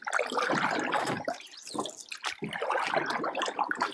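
Running water trickling and splashing in an uneven, babbling stream of sound.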